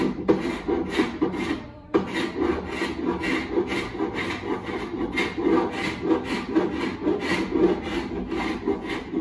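Hand paint scraper drawn over and over across a wooden window sash, scraping off thick, old paint build-up, about two or three strokes a second with a short pause about one and a half seconds in.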